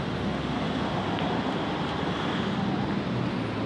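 Steady city street background: an even hum of road traffic with no single event standing out.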